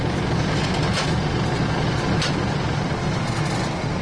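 DE 1429's English Electric diesel engine running steadily, heard from inside the locomotive cab, with two short hisses about one and two and a half seconds in.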